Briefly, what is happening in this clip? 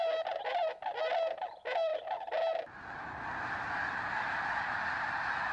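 A large flock of waterbirds calling.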